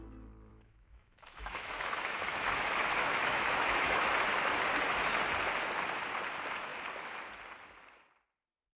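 Audience applauding as a live jazz recording ends. The applause starts about a second in, holds steady, and fades out shortly before the end.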